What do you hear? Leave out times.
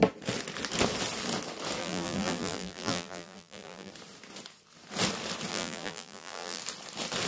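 Plastic packaging crinkling as a black plastic mailer bag and clear polybags of clothing are handled and opened up close.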